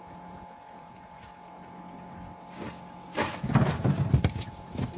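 Rustling and knocking handling noise close to the microphone, starting about three seconds in and loud and irregular from then on, over a faint steady hum.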